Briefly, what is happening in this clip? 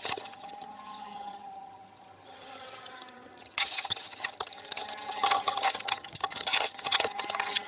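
Plastic bag crinkling and corrugated cardboard rustling and creasing as hands wrap and pack a small item, a dense run of small crackles and cracks.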